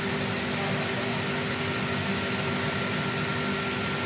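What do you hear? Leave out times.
Steady machine noise: a continuous hiss with a low, even hum under it, unchanging throughout.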